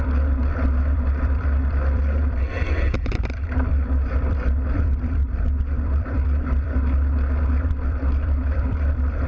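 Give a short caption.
Mountain bike riding at speed, heard through a wheel-mounted action camera's housing: a steady low rumble of the knobby tyres rolling on the road, with the frame's vibration and wind on the case.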